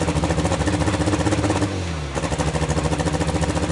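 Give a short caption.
Turbocharged Honda B18 1.8-litre four-cylinder running a power pull on a hub dyno.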